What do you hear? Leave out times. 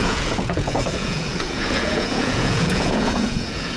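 Mountain bike riding down a trail: tyres rolling over dirt, rock and wooden boardwalk slats, with the bike rattling and clattering over the bumps.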